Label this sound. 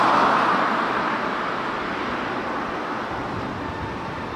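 jet airliner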